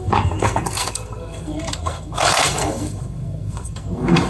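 Plastic printer parts being handled and fitted by hand: a string of clicks and knocks, with one louder scraping rustle about two and a half seconds in and more clicks near the end.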